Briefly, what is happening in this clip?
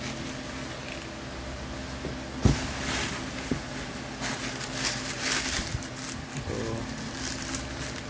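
Thin plastic packing bags rustling and crinkling in bursts as hands rummage inside a cardboard box, with two sharp knocks against the box. A steady low hum runs underneath.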